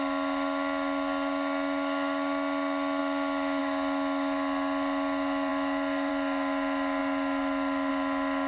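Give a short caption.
Model airplane's electric motor and propeller running with a steady high-pitched whine.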